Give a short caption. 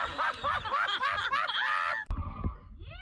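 Loud, breathless laughter from onlookers, in rapid repeated bursts, as someone tumbles off an inflatable water trampoline.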